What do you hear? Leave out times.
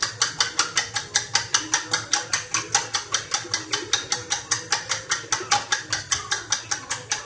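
Eggs beaten briskly in a ceramic bowl.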